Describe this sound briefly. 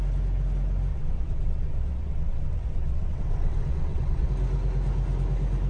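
Semi truck's engine and road noise heard inside the cab while driving: a steady, loud low rumble.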